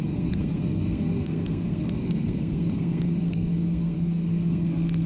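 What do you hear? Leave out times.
Cabin noise inside a Boeing 737 airliner taxiing.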